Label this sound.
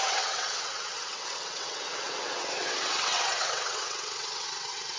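traffic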